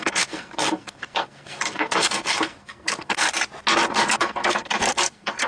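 Ratchet wrench clicking in repeated strokes as it tightens the mounting bolts of an aluminium skid plate on a truck's underside.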